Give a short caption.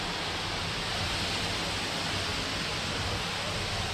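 Steady hissing noise with a low hum underneath, running evenly, as the O gauge pannier tank locomotive hauls its van slowly along the track.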